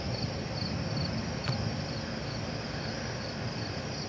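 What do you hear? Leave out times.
Night insects chirping in a steady, high, rhythmic chorus.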